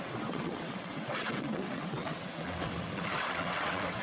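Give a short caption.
Hydraulic demolition excavators at work: diesel engines running under a continuous clatter and crash of rubble and metal debris, with louder crashing stretches as a grapple releases demolition debris into a steel dumpster.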